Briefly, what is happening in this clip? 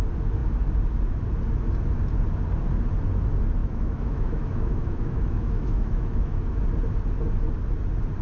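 A car driving: a steady low rumble of road and engine noise that holds even throughout.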